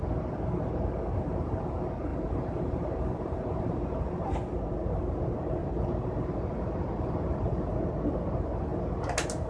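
Steady rumble of a moving vehicle heard from inside its passenger cabin, with a few steady tones over a low drone. A sharp click or clack comes near the end.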